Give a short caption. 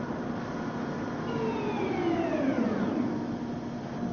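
Dörries Scharmann CNC floor boring and milling machine's spindle drive whining over a steady machine hum.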